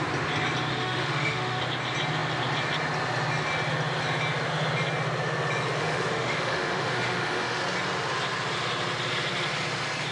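Metra EMD F40PH diesel locomotive's engine running at a steady pitch while its bilevel commuter coaches roll past on the rails.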